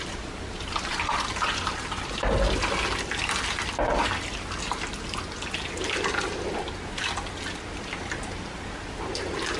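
Gravy poured from a metal saucepan onto meat patties in a baking pan: a faint trickling and splashing, with a few light knocks, the loudest about two and a half seconds in.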